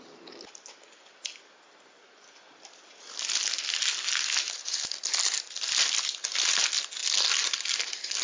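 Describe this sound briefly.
Paper sandwich wrapper crumpled and crinkled by hand.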